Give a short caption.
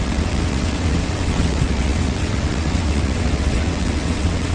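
Steady engine drone and road rumble of a GSRTC bus under way on the highway, heard inside the cabin, heaviest in the low end.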